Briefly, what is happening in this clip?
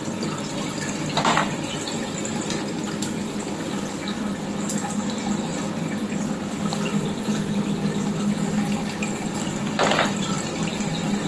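Water running steadily into a darkroom wash sink where photographic prints are washing.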